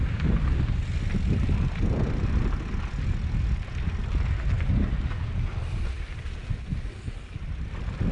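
Wind rumbling and buffeting on the microphone of a moving rider. It eases off briefly a little past the middle, then comes back up near the end.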